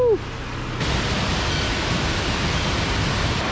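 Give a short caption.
Steady rush of flood-swollen river water pouring over a causeway and down rocky falls.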